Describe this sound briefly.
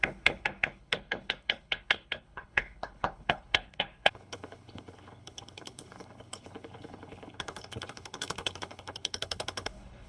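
Chopsticks striking the inside of a ceramic baking dish while mashing soft tofu into raw eggs.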